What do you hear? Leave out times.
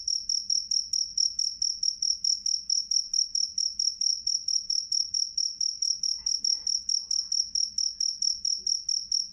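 Male black field cricket calling with its wings raised: a loud, high-pitched trill made of a fast, even run of chirps.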